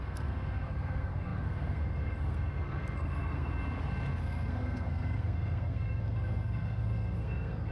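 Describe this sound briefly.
Approaching BNSF freight train's diesel locomotives with a steady low rumble.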